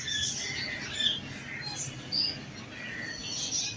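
Small birds chirping: faint, scattered short high calls.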